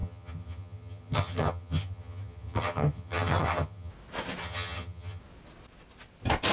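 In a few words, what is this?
jigsaw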